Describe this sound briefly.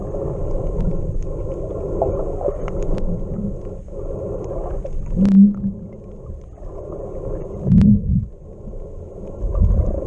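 Muffled underwater sound picked up by a camera held below the surface: water sloshing and rumbling against it.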